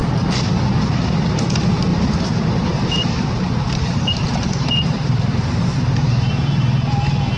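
Steady low drone, like a running motor or road traffic, with a few faint short high chirps about halfway through.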